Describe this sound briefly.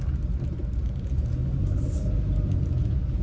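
Steady engine and road rumble inside the cabin of a moving car.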